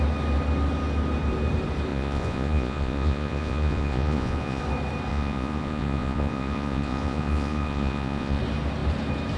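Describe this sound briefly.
Trailer concrete pump and the transit mixer truck feeding its hopper, running steadily: a deep diesel rumble with a thin, steady whine above it.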